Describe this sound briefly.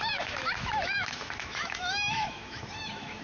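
High-pitched shouts and calls of children playing football.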